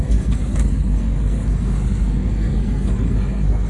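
Steady low rumble of an Airbus A320 passenger cabin, heard from a seat, with the noise weighted heavily toward the low end.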